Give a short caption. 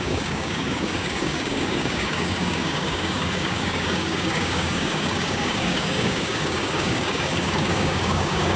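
Kubota DC-105X combine harvester's diesel engine running steadily under a broad rush of machinery noise.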